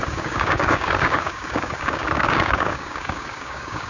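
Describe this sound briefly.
Wind buffeting the microphone over lake water lapping against a stone embankment.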